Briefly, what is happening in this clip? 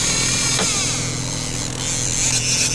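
A boat motor running steadily while trolling.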